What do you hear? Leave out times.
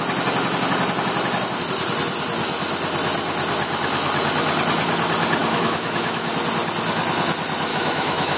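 John Deere 40 crawler bulldozer's two-cylinder gasoline engine running steadily, freshly started.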